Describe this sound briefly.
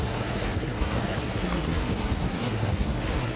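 Wind buffeting the microphone in a steady, rumbling rush, over the wash of surf breaking along the shore.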